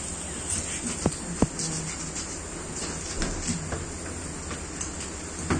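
Knife working through raw chicken on a stainless steel table, with a few sharp taps of the blade against the steel, the loudest pair about one and a half seconds in, over a steady low hum.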